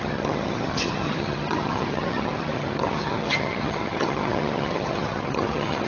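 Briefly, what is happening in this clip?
Tennis balls being struck by rackets in a practice rally.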